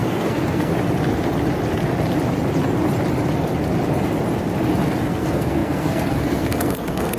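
Steady, even rumbling noise of a busy airport terminal hall, heard while walking through it, with a few faint ticks near the end.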